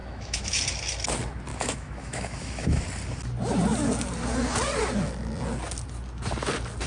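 Rustling and knocking of camping gear and bedding being handled by hand, with a single low thump about three seconds in and a sharp knock at the end.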